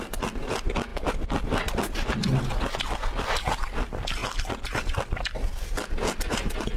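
Close-miked crunching and chewing of a mouthful of bitter-buckwheat 'snowflake rice', a dense run of sharp, irregular crackles several times a second, with a spoon scooping the food from a plastic tub.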